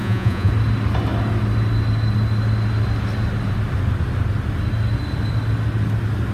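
Steady low electric motor hum, with a faint thin high whine above it that fades out about five and a half seconds in. It is the switched-on overlock machine's motor running with the machine idle.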